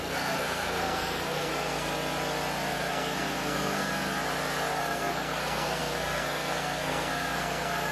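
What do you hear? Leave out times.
High-speed rotary sander-polisher running continuously against a stainless steel tank, a steady machine whine whose pitch wavers slightly as the pad is worked over the metal.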